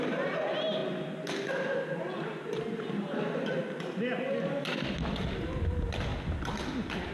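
Badminton rackets striking shuttlecocks, several sharp cracks scattered through the moment, over the chatter of many voices echoing in a large gym hall. A low rumble comes in about four and a half seconds in and lasts a couple of seconds.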